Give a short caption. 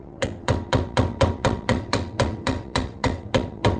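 Small ball-peen hammer tapping a punch against the steel side-bearing adjuster of an AAM 11.5 differential, turning it slot by slot to set carrier bearing preload.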